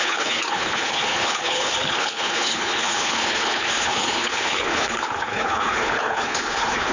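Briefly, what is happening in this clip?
Belt-driven roller seaming machine running, its steel rollers spinning against the rim of a steel oil-filter can to roll the seam closed.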